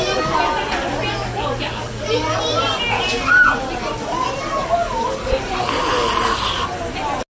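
Background chatter of several children's and adults' voices, none of it clear speech, with a brief hiss near the end.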